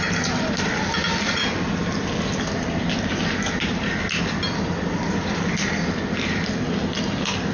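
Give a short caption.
People eating fried rice and fried chicken from ceramic plates: scattered sharp clicks and taps of fingers and a fork against the plates, over a steady low hum.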